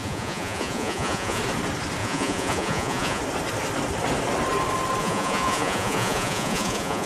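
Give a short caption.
Sri Lankan passenger train running along the track, heard from on board by an open carriage window: a steady rumble of the carriages with the clickety-clack of the wheels over the rail joints.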